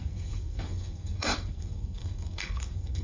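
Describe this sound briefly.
Dishes and kitchen utensils clinking and knocking now and then as they are handled, about half a dozen sharp knocks spread out.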